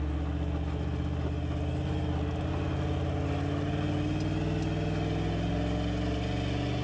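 Toyota LandCruiser Troop Carrier's engine running loud as it drives a gravel mountain road, heard close from a camera mounted on the vehicle's side. The engine note rises slowly through the middle and eases off near the end.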